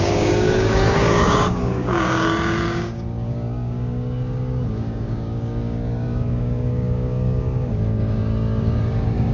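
V8 muscle cars racing at full throttle: first a car passing close by with its engine note rising, then a sudden change to the muffled sound inside the chasing car's cabin, its V8 pulling hard and shifting up twice, about four and a half and seven and a half seconds in.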